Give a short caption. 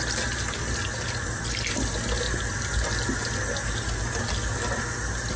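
Kitchen faucet running into a stainless-steel sink, the stream splashing over hands and sudsy sponges being rinsed under it, with frequent small splashes and drips.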